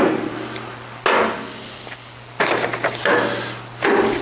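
Small strong magnets snapping onto the steel skin of a Jaguar XK150 door through a paper pattern: about five sharp metallic clacks roughly a second apart, each dying away briefly, with a quick run of clicks midway.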